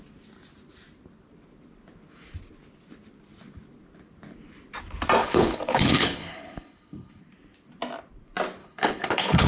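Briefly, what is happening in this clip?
Hard plastic cat flap parts being handled, knocked together and set down on a wooden floor: irregular knocks and clatters with some rustling, with a few louder bursts of clattering.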